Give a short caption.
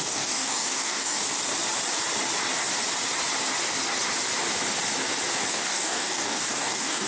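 Tractor-driven multi-crop thresher running while being fed crop: a loud, steady rushing roar of the threshing drum and blower, with grain streaming out.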